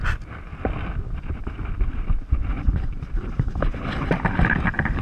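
Footsteps crunching through dry fallen leaves, with irregular twig snaps and branches brushing past while walking through dense brush.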